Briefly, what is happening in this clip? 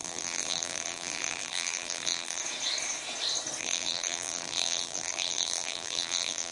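Nighttime chorus of frogs and tree frogs calling in repeated short notes over a steady high trilling of crickets.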